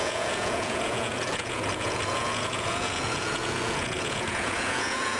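Radio-controlled model truck's motor and gears whining as it drives, the whine slowly rising in pitch with speed, over a hiss of small tyres on asphalt.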